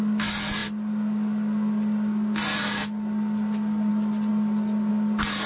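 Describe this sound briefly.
Angle grinder cutting through steel flat bar in two long passes, its pitch wavering under load.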